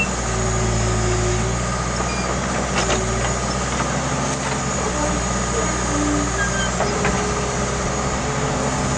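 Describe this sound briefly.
Case N Series backhoe loader's diesel engine running under load while the backhoe digs.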